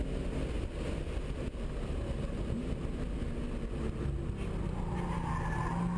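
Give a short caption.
Hyundai Genesis Coupe 3.8's V6 engine heard from inside the cabin, pulling at steady high revs along a straight with loud road and wind rush.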